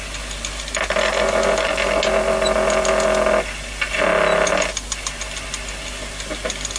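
Walter 101 reel-to-reel tape recorder's mechanism running the tape through, with a steady pitched motor sound in two spells, one of about two and a half seconds and then a shorter one, and light clicks from the deck controls.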